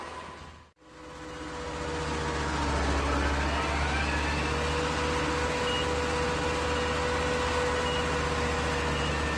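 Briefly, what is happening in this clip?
Same Tiger 100 tractor's turbocharged five-cylinder diesel running steadily under load while driving a Feraboli Extreme 265 round baler through its PTO shaft.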